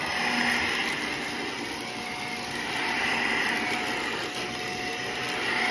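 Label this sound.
vacuum cleaner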